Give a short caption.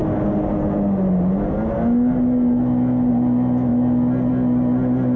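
Yugo race car's engine heard from inside the stripped cabin, running hard at a steady note.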